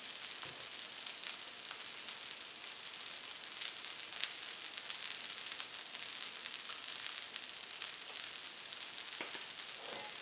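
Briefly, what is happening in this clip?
Arepas de queso frying in butter on a flat griddle.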